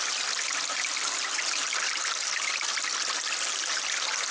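Shallow water running down a narrow concrete channel and splashing over stones, a steady babble.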